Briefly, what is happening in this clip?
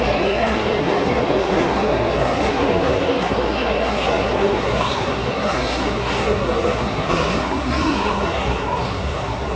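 A MARTA rail car running on the line, heard from inside the car: a steady, loud rumble of wheels on track.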